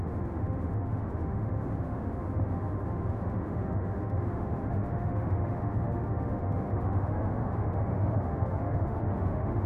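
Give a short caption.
Distant BNSF diesel locomotives approaching.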